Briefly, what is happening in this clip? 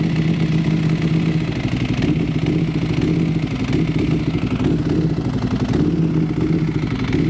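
Motorcycle engine idling steadily while it warms up, after years of standing unused.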